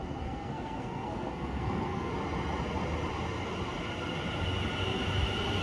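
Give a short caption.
A train running through the station.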